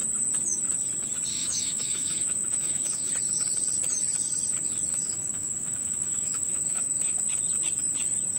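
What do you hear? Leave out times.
Short high chirps and squeaks from bittern chicks begging at the nest, thicker in a few short spells, over a steady high-pitched whine.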